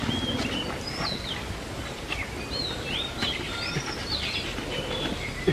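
Birds chirping: a run of short whistled notes that swoop up and down, over a faint steady background noise, with a brief knock near the end.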